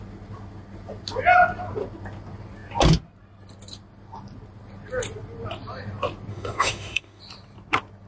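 A car door on a BMW E46 Touring wagon shut with a single loud thud about two and a half seconds in, over a low steady hum. A brief higher-pitched sound comes about a second in, and a few faint clicks follow the door.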